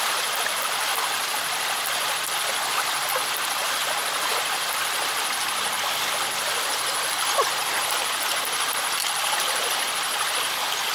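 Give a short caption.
Steady rush of running river water, with a few faint clicks.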